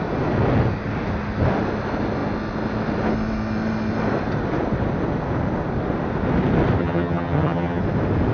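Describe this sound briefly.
Yamaha sport motorcycle's engine running under way.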